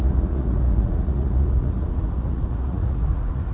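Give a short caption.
Car driving on a city road heard from inside the cabin through a dashcam: a steady low rumble of tyres and engine that eases a little as the car slows.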